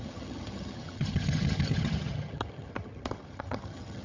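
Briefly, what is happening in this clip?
A "Glitter Waterfall" fireworks cake firing.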